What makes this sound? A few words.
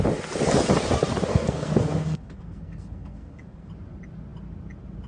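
van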